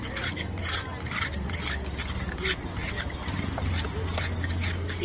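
A knife blade scraping the scales off a large catla fish in repeated rasping strokes, about two a second at first, then less regular. Near the end a brief steady tone cuts in over it.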